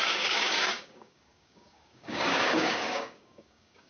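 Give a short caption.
A CRT television set dragged and turned across the floor.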